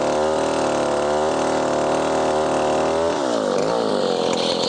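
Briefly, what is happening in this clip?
Stihl two-stroke chainsaw running at high revs while cutting through logs, its pitch dipping briefly each time the chain bites under load.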